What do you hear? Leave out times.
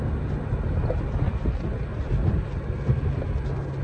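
Yamaha SMAX scooter's single-cylinder engine running while riding, under heavy wind noise on the microphone.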